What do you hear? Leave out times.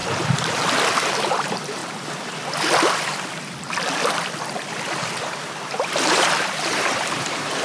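Sea water lapping and sloshing.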